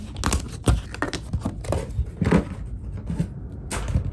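Stiff cardboard terrain tiles being handled: several sharp clacks with some scraping and rustling between them as tiles are lifted off a stack, slid against each other and set down.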